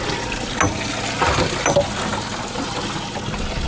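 Water trickling and splashing, with two sharp clicks about a second apart.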